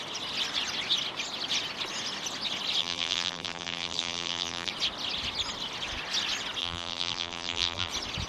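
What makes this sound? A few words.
songbirds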